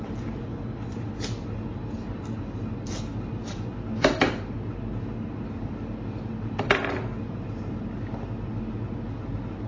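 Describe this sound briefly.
Steady low hum of kitchen machinery, with a few sharp knocks of a knife and hands against the worktop while a large whole fish is cut open.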